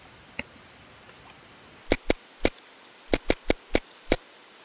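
Computer mouse button clicked eight times in quick, uneven succession, starting a little over one and a half seconds in.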